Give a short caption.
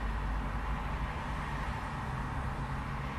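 Steady road traffic close by, a continuous low rumble and hiss of fairly heavy traffic.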